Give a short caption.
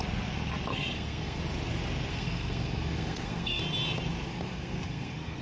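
Sharp knocks of a cleaver chopping fish on a wooden chopping block, coming irregularly, over a steady hum of street traffic engines.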